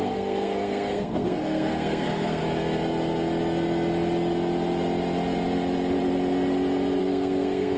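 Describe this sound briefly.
Sports sedan race car's engine heard from inside the cockpit, running loud under racing load. Early on the pitch drops and breaks as it slows for a corner. Later it climbs under hard acceleration, with two upshifts where the pitch falls back before rising again.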